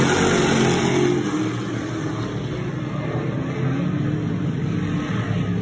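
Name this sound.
race car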